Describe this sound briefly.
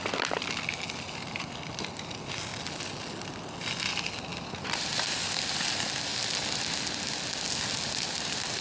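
Sausages sizzling in a cast-iron frying pan over an open wood fire.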